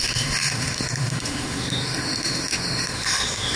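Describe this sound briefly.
Dry banana leaves rustling and crackling as a hand turns them over, in scattered bursts.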